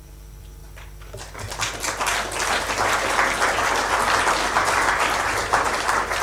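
Audience applauding: after a short near-quiet pause, many overlapping hand claps start about a second in and carry on steadily.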